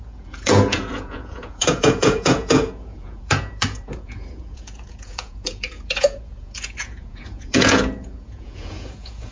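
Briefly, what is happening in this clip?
Raw eggs being cracked one by one into a tall clear beaker: scattered sharp taps and cracks of eggshell.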